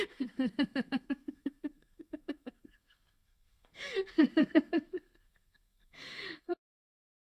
Recording a woman's laughter by telling a joke. Recorded on a Tascam dr-40 Recorder.